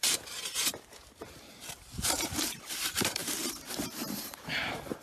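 Spade digging into dry, clumpy soil: a run of irregular scrapes and crunches as the blade cuts in and earth is moved aside.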